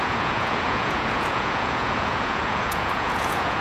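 Steady hum of distant city traffic, with a few faint ticks.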